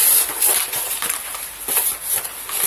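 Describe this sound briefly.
A cardboard box scraping and a fabric soft case rustling as the case is pulled out of the box.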